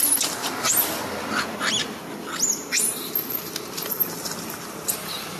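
Macaque monkeys squealing: a rapid run of short, very high-pitched squeaks and screams, some sweeping up and down in pitch.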